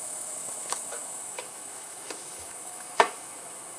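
Steady high chirring of crickets, with a handful of sharp clicks, the loudest about three seconds in.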